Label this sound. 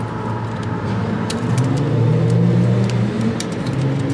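engine hoses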